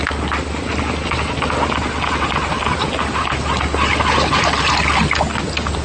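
Irregular sharp clicks and ticks, several a second, from a baitcasting reel and rod as a cast lure is retrieved, over a low steady hum. One louder click comes just after the start.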